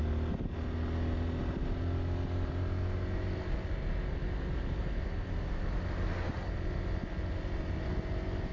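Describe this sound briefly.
Motorbike engine running under way.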